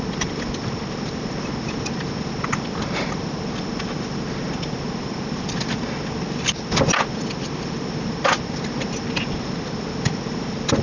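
Brass padlock and its key handled in the fingers: light metallic rattling and sharp clicks as the key works in the cylinder. The loudest clicks come about seven seconds in, and a quick run of clicks follows near the end.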